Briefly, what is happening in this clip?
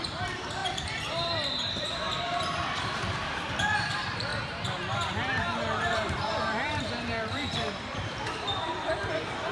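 Basketball game sounds in a large gym: a ball bouncing on the hardwood court amid indistinct shouts and chatter from players and spectators, echoing in the hall.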